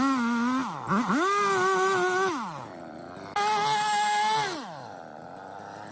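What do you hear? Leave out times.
Husqvarna two-stroke chainsaw at full throttle cutting through a log, its pitch wavering under load.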